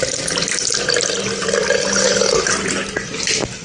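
Armitage Shanks lever tap running into a Portman 21 washbasin, the stream splashing in the bowl and draining away. The splashing eases near the end, and a single sharp click comes just before the end.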